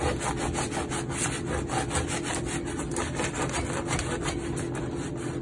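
Serrated bread knife sawing lengthwise through a crusty French baguette: quick, even back-and-forth strokes rasping through the crust, several a second.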